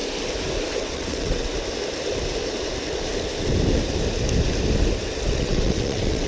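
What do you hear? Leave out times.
Fast river water rushing through a narrow concrete channel below a weir: a steady, even rush with an irregular low rumble that swells and eases.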